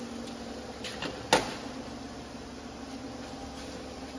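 Steady hum of running factory machinery, with one sharp metallic click about one and a half seconds in as the latch of a steel heat-chamber door is handled.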